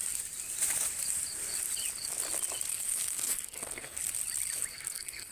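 Dry twigs and leaves crackling and snapping as someone pushes through forest undergrowth, with a few louder snaps. Under it runs a steady high insect buzz, with a rapid pulsed chirp at times.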